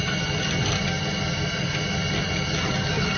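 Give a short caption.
Potter's wheel running: a steady mechanical whir with a low, wavering hum and a few faint clicks.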